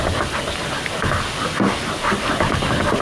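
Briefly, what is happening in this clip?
Stick blender, switched off, stirred by hand through thick lard soap batter in a crock pot: faint, irregular clicks and soft taps of the blender head against the crock.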